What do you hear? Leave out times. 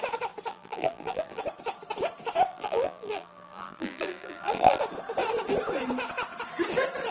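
A baby laughing hard, in a long run of short, repeated bursts of laughter.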